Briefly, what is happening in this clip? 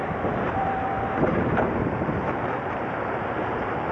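Wind rushing over the camcorder microphone from the open window of a moving vehicle, a steady noise.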